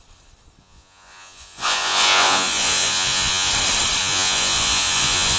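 Air rushing out of a 14.00x20 M923 truck tire through the open valve stem once the valve core is pulled. A loud, steady hiss starts suddenly about one and a half seconds in as the tire deflates, and cuts off near the end.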